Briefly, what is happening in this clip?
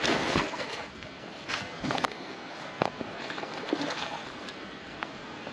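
Water splashing and running, with scattered short clicks and knocks.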